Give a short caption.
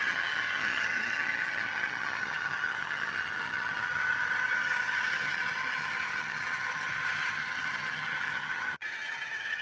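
Bachmann Class 47 OO-gauge model diesel locomotive running on the layout track: a steady whir of motor and wheels that slowly rises and falls.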